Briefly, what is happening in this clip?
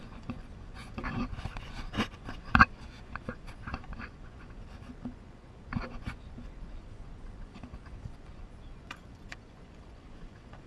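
Handling noise from a camera moved about inside a pickup truck's cab: scattered clicks, rattles and scrapes.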